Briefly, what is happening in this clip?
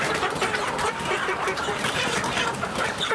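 A large flock of broiler chickens clucking and squawking in a dense, unbroken chorus, with wings flapping, as birds are grabbed and carried by the legs during catching.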